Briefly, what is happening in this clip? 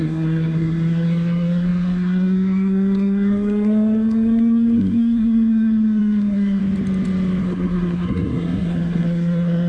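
Inline-four sport motorcycle engine heard from the rider's position while riding, under a steady rush of wind.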